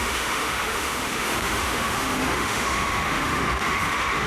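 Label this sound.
wind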